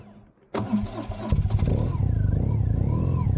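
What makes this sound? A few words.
vehicle engine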